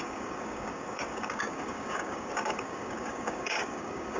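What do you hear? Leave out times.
Irregular clicks and knocks of hands handling a 1930s Bakelite Numechron clock, opening its case to reach the mechanism.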